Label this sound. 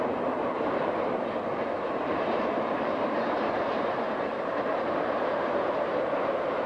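train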